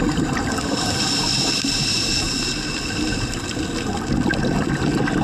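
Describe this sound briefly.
Scuba diver's breathing heard underwater.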